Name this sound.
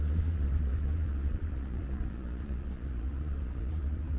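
ambient rumble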